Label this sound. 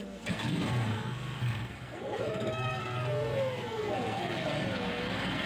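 cat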